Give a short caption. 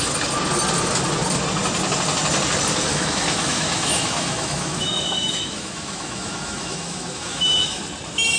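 Traffic, with a vehicle engine running steadily.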